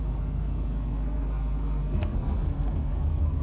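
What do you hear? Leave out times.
Car driving along a road.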